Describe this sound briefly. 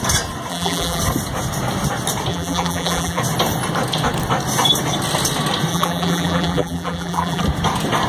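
Steady low background hum.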